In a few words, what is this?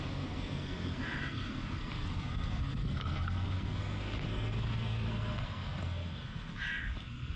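engine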